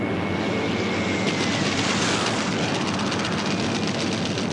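Piston aircraft engines running loudly and steadily, with a high whine that falls in pitch a little past two seconds in, as a propeller warplane passes.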